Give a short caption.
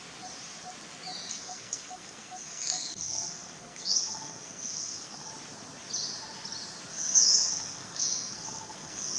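Forest birds chirping: many short, high chirps and quick falling whistles overlapping.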